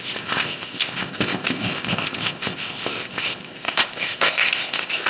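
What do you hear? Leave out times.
Kraft paper crinkling and crackling as it is folded and creased by hand.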